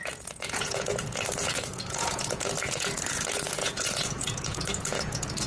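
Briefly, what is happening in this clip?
Cooking oil crackling and popping as it heats in a hot enamel pot, a dense run of small pops.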